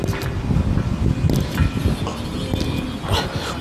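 A man breathing out once, near the end, as he strains through a slow press-up, over a low outdoor rumble with four sharp clicks about a second apart.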